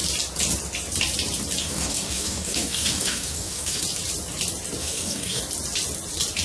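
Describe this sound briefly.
Handheld shower head spraying water in a steady hiss that splashes onto the tiled wall and over hands rubbing under the spray.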